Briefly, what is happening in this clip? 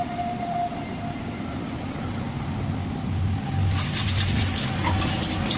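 Spatula scraping and clattering against a metal kadai while chopped vegetables are stir-fried.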